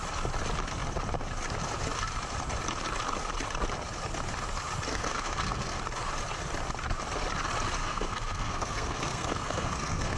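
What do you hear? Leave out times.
Wind rushing over the camera microphone and skis scraping over packed snow during a fast downhill run.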